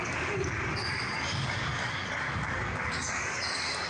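Basketball game on an indoor court: a ball bouncing on the floor and sneakers squeaking in short, high chirps, over a steady murmur of voices in a large, echoing hall.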